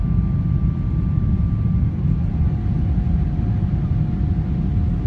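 Steady low rumble of a jet airliner's cabin on the ground before takeoff, with a faint steady whine that shifts to a lower pitch about two seconds in.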